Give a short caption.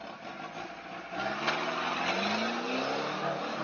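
Opel Frontera 2.3 turbodiesel SUV driving past slowly over a rough dirt track.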